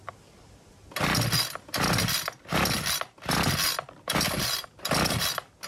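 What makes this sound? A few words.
pull starter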